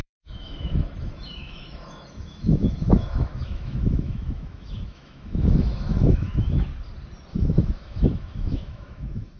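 Outdoor ambience of small birds chirping now and then, over low, uneven gusts of wind noise on the microphone that swell and fade several times.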